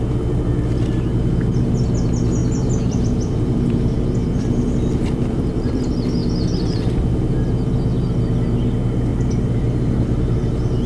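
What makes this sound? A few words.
songbird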